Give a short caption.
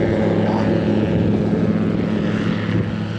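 Super Petrel amphibious biplane's pusher propeller engine running at takeoff power as the hull leaves the water and the plane climbs out.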